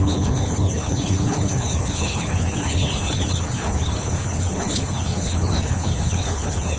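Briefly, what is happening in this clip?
Birds chirping outdoors: many short, quick chirps that fall in pitch, over a steady high drone and a low rumble.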